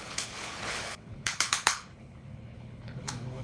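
A paper examination gown rustling and crinkling as it is opened and taken off, then a quick run of sharp snaps about halfway through.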